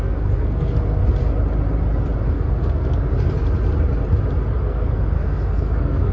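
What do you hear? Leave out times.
Scania N94UD bus under way, its engine and ZF Ecomat automatic gearbox running with a steady low rumble and a faint whine.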